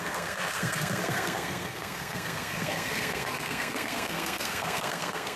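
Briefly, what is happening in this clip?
Model railway trains running past on the layout: the small electric motor's hum and the wheels clicking over the rail joints.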